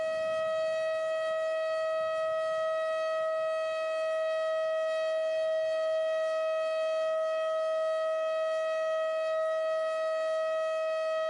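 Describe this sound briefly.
Federal Signal STH-10B rotating outdoor warning siren sounding its Alert signal: a single loud, steady tone held at constant pitch, with no rise and fall.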